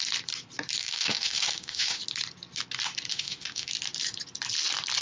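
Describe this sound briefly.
Crinkling and tearing of a foil trading-card pack wrapper being opened and handled, a dense run of irregular crackles.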